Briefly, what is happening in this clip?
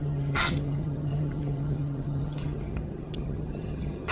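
A small pink frog screaming when poked.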